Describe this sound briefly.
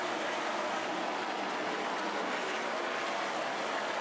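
A field of NASCAR Sprint Cup stock cars, their V8 engines at high revs, streaming past one after another. Many engine notes overlap into one loud, steady sound with no break.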